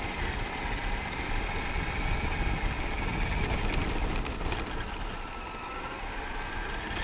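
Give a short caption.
Traxxas X-Maxx RC monster truck's electric motor and drivetrain whining as it drives, over a rumble of gravel under the tyres.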